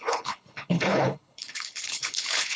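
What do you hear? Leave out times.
Hockey card pack wrappers crinkling and tearing as packs are opened by hand.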